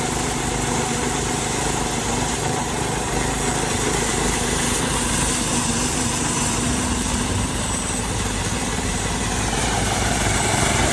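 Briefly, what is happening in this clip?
Walk-behind power trowel's small gasoline engine running steadily while its rotating blades float fresh concrete.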